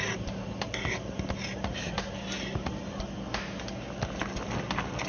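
Chopped onions sizzling in melted butter in a pan, with many irregular sharp pops and crackles over a steady low hum.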